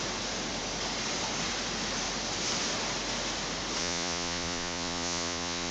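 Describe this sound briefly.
Loud, steady rushing noise that stays even throughout, with no distinct knocks, rhythm or voices.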